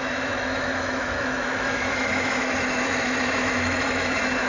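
Maho MH 600 milling machine's spindle running with no tool at its top speed of 2000 rpm: a steady, even whir with a constant low hum and no knocking or grinding. The smooth, quiet running is the sign of a spindle in good condition, which the seller calls completely silent at high RPM.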